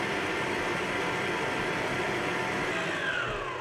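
Electric stand mixer running, beating soft unsalted butter in its bowl, a steady motor whir with a whine that falls in pitch near the end.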